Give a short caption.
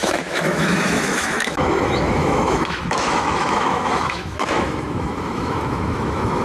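Skateboard wheels rolling over concrete in repeated runs, with sharp clacks of the board popping and landing on tricks.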